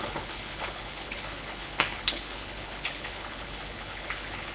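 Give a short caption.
Eggs frying in oil in a non-stick pan.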